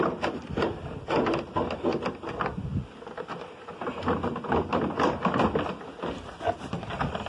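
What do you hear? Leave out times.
Hands working plastic cowl trim loose under a van's hood: a run of irregular clicks, knocks and scraping rustles.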